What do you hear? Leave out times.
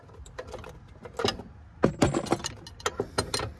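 Irregular metal clinks, knocks and clatter as scrap antenna parts and brass connectors are handled and taken apart by hand.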